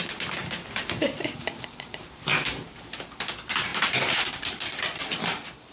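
Mini pig's trotters clicking quickly and unevenly on a hardwood floor as it walks and trots, with a few short grunts. The clicking fades out near the end.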